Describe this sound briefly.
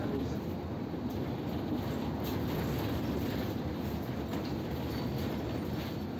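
Interior noise of a moving city bus: a steady low rumble of engine and tyres on the road.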